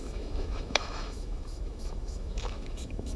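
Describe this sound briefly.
Aerosol spray-paint cans hissing in a few bursts as paint goes onto the train's side.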